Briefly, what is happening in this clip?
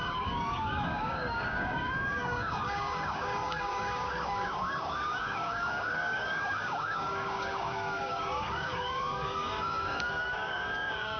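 Several emergency-vehicle sirens sounding together.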